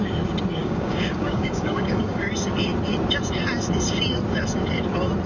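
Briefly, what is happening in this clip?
Steady road and tyre noise inside the cabin of a 2011 VW Tiguan SEL cruising at highway speed. It runs on 18-inch wheels with 50-series tyres, which the owner believes make it noisier than smaller wheels with taller sidewalls would.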